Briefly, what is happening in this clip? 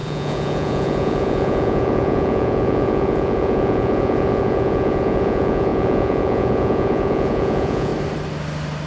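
A stationary locomotive running with a steady low hum.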